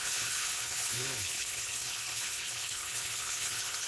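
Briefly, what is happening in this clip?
Thick ribeye steak sizzling steadily on a hot ridged grill pan.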